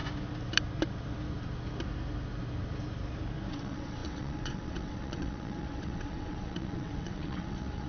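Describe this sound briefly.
Steady low background hum of a room.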